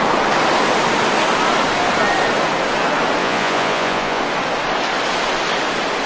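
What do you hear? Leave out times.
Steady wash of sea surf on a beach, a constant rushing hiss with no distinct wave crashes standing out.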